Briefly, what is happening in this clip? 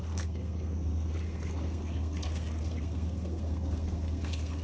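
A small boat's motor running with a steady low hum, while water drips and trickles off the trotline as it comes up out of the water and over the roller, with scattered light ticks and splashes.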